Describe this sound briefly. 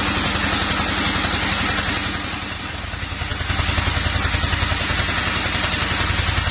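Sawmill machinery running steadily while a teak log is sawn into boards: a continuous mechanical drone.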